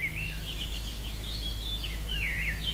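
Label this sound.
bird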